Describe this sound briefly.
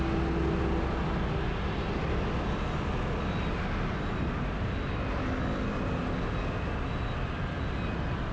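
Steady road traffic noise on a busy city road: engines and tyres running as a continuous low rumble.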